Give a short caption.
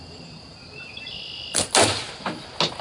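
Slingshot shot: the bands are let go with a sharp snap and the 5/16 steel ball strikes something hard a moment later. Several lighter clicks follow as the ball bounces back. A steady high insect drone runs underneath.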